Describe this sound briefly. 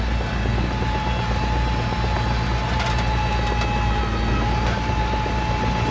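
Bulldozer's diesel engine running under load with a steady low drone.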